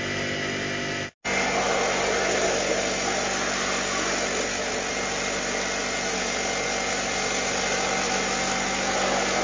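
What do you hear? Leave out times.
Electric soybean grinder running steadily, its motor humming as it grinds soaked soybeans into a slurry for tofu, with the slurry pouring from its spout into a basin.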